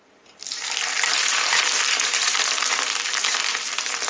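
Dried squid hitting hot oil in a wok: a loud sizzling and crackling starts suddenly about half a second in and carries on as the batch deep-fries.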